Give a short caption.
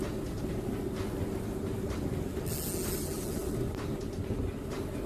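Boat engine running steadily, a low even drone. Short bursts of hiss come and go over it.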